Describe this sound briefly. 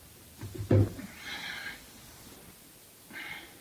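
A person getting up to sit on the edge of a bed in a quiet bedroom.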